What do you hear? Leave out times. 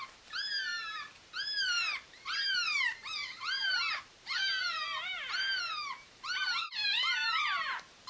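Newborn Yorkshire terrier puppy crying.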